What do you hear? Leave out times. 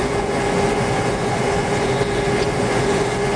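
New Holland TR95 rotary combine running while harvesting wheat, heard from inside the cab. It is a steady drone of engine and threshing machinery with a constant whine held over it.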